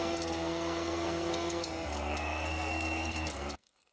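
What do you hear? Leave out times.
Milwaukee M18 cordless angle grinder spinning a chain-flail rock crusher at high speed, a steady whine over a dense clatter as the chains smash gold ore to dust.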